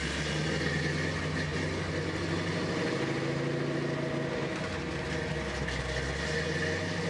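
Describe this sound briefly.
1955 Chevrolet Bel Air's engine and drive line running with the car up on jack stands, the drive shaft spinning freely at road speed during an initial drive-line test. The engine note climbs in pitch and drops back several times.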